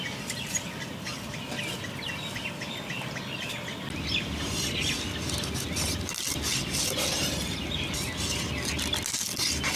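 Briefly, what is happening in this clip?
A large knife cutting a king fish (seer fish) into steaks on a wooden board.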